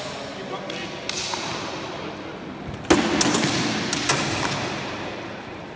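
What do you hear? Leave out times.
Training swords modelled on the 1796 pattern heavy cavalry trooper's sword clashing and striking in sparring, mixed with footsteps thudding on a sports hall floor. A dozen or so sharp knocks.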